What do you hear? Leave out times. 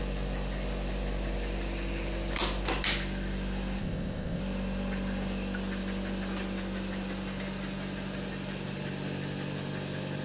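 Steady electric motor hum from a children's battery-powered ride-on toy motorcycle running.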